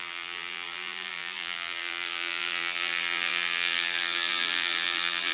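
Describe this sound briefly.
Tribest personal blender running, its blades mixing a thick green smoothie.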